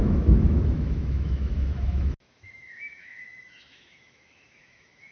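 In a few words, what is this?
forest ambience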